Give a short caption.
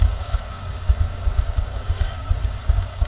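Computer keyboard keystrokes.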